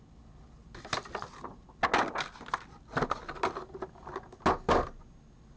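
Irregular clicks, rattles and knocks of metal hand tools being handled in and around a plastic tap and die case, as the tap wrench is lifted out.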